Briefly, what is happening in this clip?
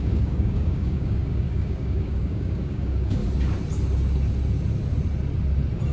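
Interior of a Temsa Avenue Plus low-floor city bus on the move: a steady low drone of engine and road rumble.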